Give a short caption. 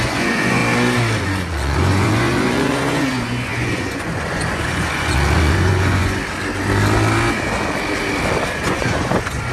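Four-wheeler (ATV) engine being ridden, revving up and down over and over so that its pitch keeps rising and falling, over a constant rushing noise.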